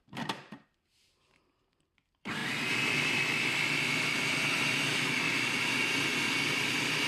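Hamilton Beach food processor switching on abruptly about two and a half seconds in and running steadily as it chops broccoli, a motor hum with a steady high whine over it.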